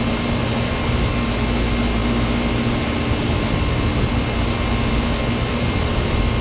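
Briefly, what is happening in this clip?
2004 Goodman 3.5-ton heat pump outdoor unit running, a steady compressor hum with fan noise.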